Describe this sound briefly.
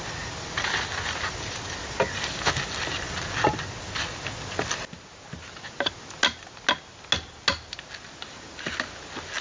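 Peeled wooden poles knocking against each other and the log wall as they are fitted in place. A few scattered wooden clunks.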